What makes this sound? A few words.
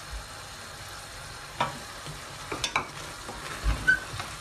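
frying pan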